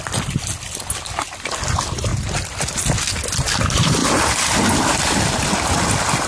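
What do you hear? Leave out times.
Dogs wading and swimming in shallow lake water.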